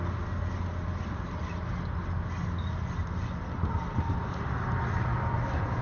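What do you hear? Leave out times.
Steady road-traffic noise from cars passing on a bridge, the engine hum swelling and fading as vehicles go by.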